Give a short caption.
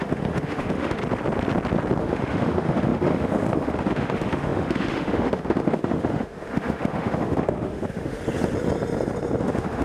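Onboard audio of an electric go-kart lapping an indoor track: wind buffeting the microphone over the kart's running noise, with a faint motor whine that dips and comes back up as the kart slows and speeds up through the corners.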